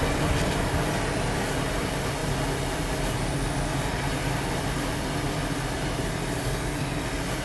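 Steady low mechanical hum under an even hiss, unchanging throughout.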